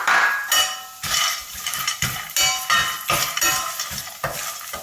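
Metal spoon stirring peanuts in a stainless steel frying pan, with repeated clinks and scrapes against the pan, some ringing briefly.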